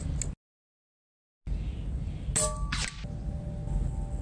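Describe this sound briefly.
Four shots from a Daystate Pulsar PCP air rifle set on mid power.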